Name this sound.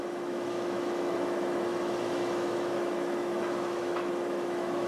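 jointer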